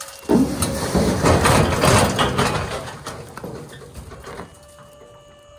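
A large log sliding down the raised steel bed of a dump trailer and dropping onto gravel: a sudden loud scraping crash about half a second in, full of knocks and crunches, fading over the next few seconds. A steady hum comes back near the end.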